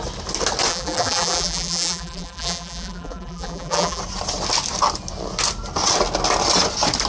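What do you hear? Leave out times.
Cellophane shrink wrap crinkling and tearing while cardboard trading-card boxes are handled, in irregular bursts of rustling with sharp clicks and knocks.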